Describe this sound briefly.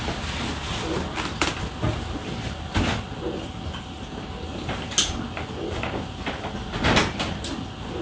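Whirlpool WFO3P33DLXUK dishwasher running its final rinse: a low steady hum, with scattered knocks and clicks.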